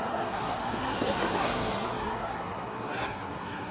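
A vehicle passing on the road: a rushing noise that swells about a second in and fades away toward the end.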